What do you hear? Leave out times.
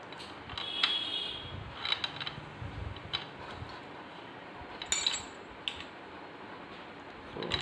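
Small metal clicks and clinks as a spanner key works the loosened flange nut on a DeWalt DWE4377 angle grinder's spindle, tightening it while the grinder is switched off.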